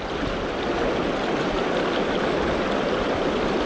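Fast river current rushing steadily through shallow, rocky rapids.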